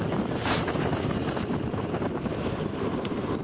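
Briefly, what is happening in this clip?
Steady road and traffic noise with wind on the microphone.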